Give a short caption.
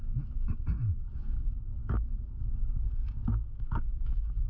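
Mountain bike rolling fast down a dirt forest trail: a steady low rumble of wind on the microphone and tyre noise.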